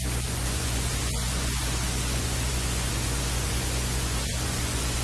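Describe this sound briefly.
Steady static hiss with a low electrical hum. The hum is a stack of tones on about 50 Hz that does not change, the kind of mains hum a recording picks up. No cooking sounds stand out above the noise.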